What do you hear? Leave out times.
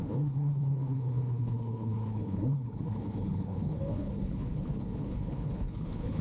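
Suzuki Bandit 16-valve inline-four motorcycle engine running at low revs on the move.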